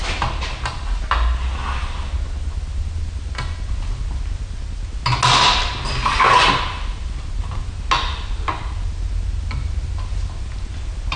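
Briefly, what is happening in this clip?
Hand sheet-metal notcher snapping shut through the edge of sheet metal, making index notches.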